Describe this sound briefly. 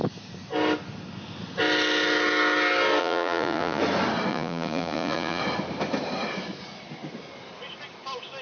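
SunRail commuter train passing at close range, sounding its horn in several blasts.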